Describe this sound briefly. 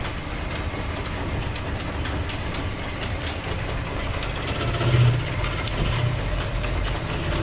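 Steady mechanical running noise from machinery.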